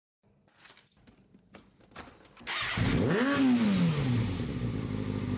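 Sport motorcycle engine starting about three seconds in, blipped once so the pitch rises and falls, then settling to a steady idle through an aftermarket slip-on exhaust.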